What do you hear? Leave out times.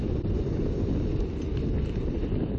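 Wind buffeting a moving camera's microphone as a rough, steady rumble.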